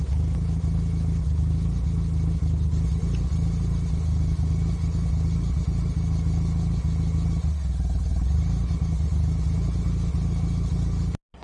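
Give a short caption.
Nissan A14 inline-four petrol engine idling steadily.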